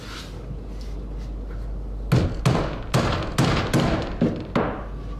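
Hammer striking a nail into timber: about seven quick, evenly spaced strikes, starting about halfway through.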